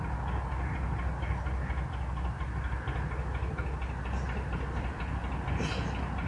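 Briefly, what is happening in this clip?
Narrowboat's diesel engine running as the boat passes: a steady low rumble with fast, even light ticking over it.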